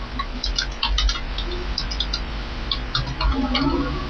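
Computer keyboard keys clicking in quick, irregular runs as a short phrase is typed.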